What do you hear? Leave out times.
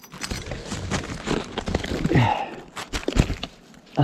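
Footsteps scrambling up a forested slope, with dense crackling of twigs and rustling of leaves underfoot and two short grunts of effort.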